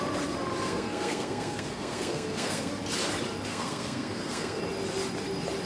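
Shopping trolley rolling over a hard tiled floor, its wheels and wire basket giving a steady rattling rumble, with a brief louder clatter about three seconds in.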